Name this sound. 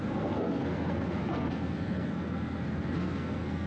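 engine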